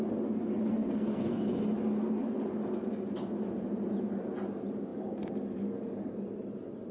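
Shweeb pedal-powered pod rolling along its overhead metal monorail track: a steady rumble with a low hum, fading gradually toward the end.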